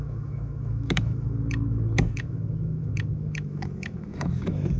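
A dozen or so sharp, irregular clicks and taps over a steady low hum.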